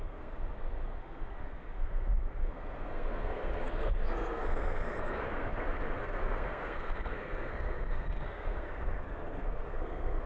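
Jet airliner engines running at low taxi thrust: a steady, noisy rumble with a deep low hum underneath.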